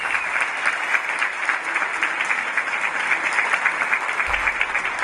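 Audience applauding, many hands clapping in a dense, steady run.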